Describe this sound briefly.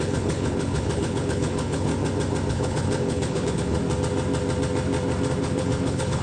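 Jawa 250 single-cylinder two-stroke motorcycle engine idling steadily after a cold start, a fast, even two-stroke beat from its twin exhausts.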